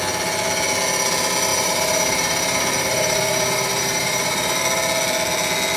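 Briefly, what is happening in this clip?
Milling machine taking a pass with a face mill across an aluminum water pump housing's mounting face.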